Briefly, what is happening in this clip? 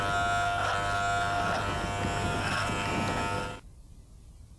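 Electric hair clipper running with a faint, steady buzz while cutting hair over a comb at the nape.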